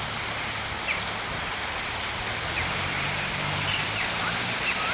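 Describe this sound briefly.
Steady rush of a waterfall, an even hiss of falling water.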